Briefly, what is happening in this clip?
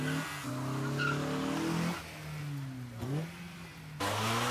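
Cars doing burnouts: engines revved hard and held high while the spinning tyres squeal and hiss.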